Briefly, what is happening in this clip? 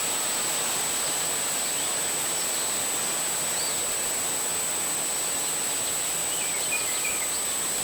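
Outdoor ambience.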